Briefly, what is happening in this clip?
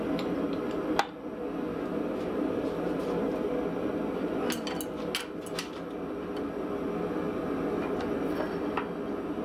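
Hydraulic forging press running steadily as a punch is driven into a glowing steel block to punch a hammer eye, with scattered sharp metallic clinks and ticks over the drone.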